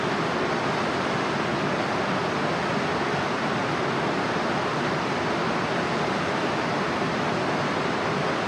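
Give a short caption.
Steady, unbroken rushing of running water, with no other sound standing out.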